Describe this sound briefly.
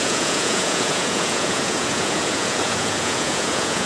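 Steady rushing of muddy floodwater in a swollen river.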